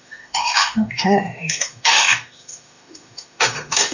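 Micro-serrated craft scissors cutting through chipboard: a few short, separate snips, the last ending in a sharp click near the end.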